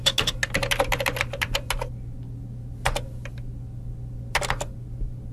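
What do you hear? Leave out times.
Typing on a computer keyboard.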